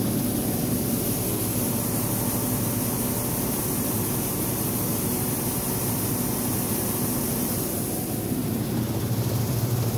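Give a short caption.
New Holland TX36 combine harvester running steadily under load while cutting grain, a constant engine drone with machinery noise, heard from the cab.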